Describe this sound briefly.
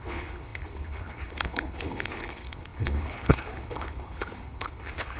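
Close-up eating sounds of a man eating rice noodles in soup: chewing and mouth smacks, with frequent short sharp clicks of chopsticks and a spoon against the bowl.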